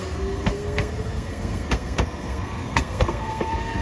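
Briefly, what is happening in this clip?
Hiroden 3900-series articulated tram pulling away. Its motor whine rises in pitch as it gathers speed, over a low rumble, while its wheels clack over rail joints in repeated close pairs.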